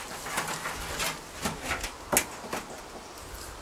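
A handful of light, separate knocks and scrapes as a sheet of corrugated galvanized tin is handled and moved.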